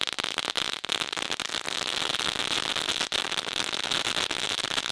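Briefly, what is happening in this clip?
Category 1 crackling firework burning on the ground.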